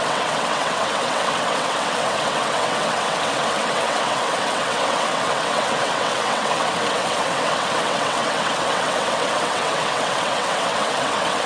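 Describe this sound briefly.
Floodwater rushing and churning in white rapids as it spills over the edge of a concrete slab, a loud, steady, unbroken rush of water.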